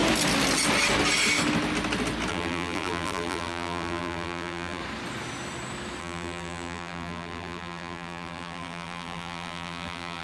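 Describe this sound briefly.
Diesel railcar pulling out past the platform.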